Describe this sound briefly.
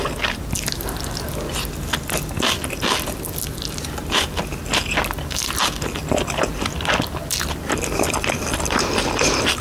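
Close-miked eating sounds: a person chewing stir-fried instant noodles (Maggi goreng), with many short sharp mouth clicks and smacks at irregular intervals.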